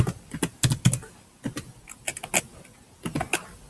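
Computer keyboard typing: irregular keystrokes in three short bursts with brief pauses between them.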